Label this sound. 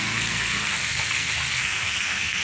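water spray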